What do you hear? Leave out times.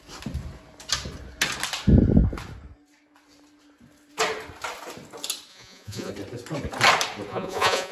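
Footsteps and movement of several people walking through a building.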